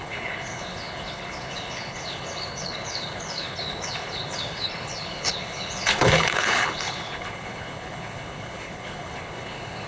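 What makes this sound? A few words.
arrow impact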